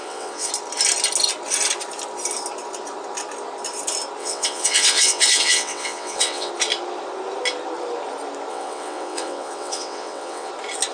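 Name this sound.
workshop handling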